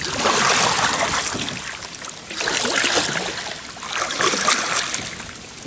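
Double-bladed kayak paddle stroking through the water on alternating sides. Each stroke is a swell of splashing water that fades before the next, four strokes in all.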